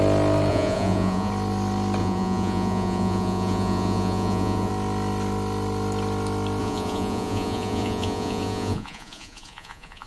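Philips 2200 LatteGo espresso machine's pump running with a steady buzz while espresso is dispensed into a mug, then cutting off abruptly about eight and a half seconds in, followed by a few faint clicks.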